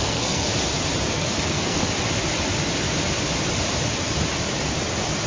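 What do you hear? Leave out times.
Strong storm wind blowing steadily through trees, a constant rushing hiss of tossing leaves.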